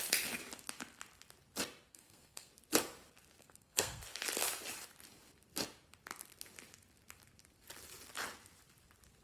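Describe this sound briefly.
Slime studded with foam beads being squished and stretched by hand: irregular bursts of crackly clicks and pops, coming in clusters with quiet gaps between them.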